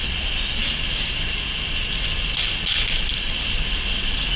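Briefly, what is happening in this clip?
Small beads clicking against each other and the clear plastic tray as fingers pick through them.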